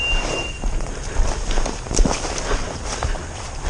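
Footsteps of a person walking through dense scrub: boots on stony dirt and branches brushing past, in uneven steps, with one louder step or snap about two seconds in.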